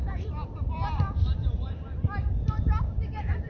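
Voices shouting and calling out across a youth soccer field, with low wind rumble on the microphone and a sharp knock right at the start.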